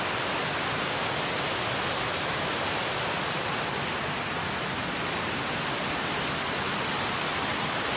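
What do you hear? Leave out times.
Mountain stream rushing over rocks, a steady, even rush of water.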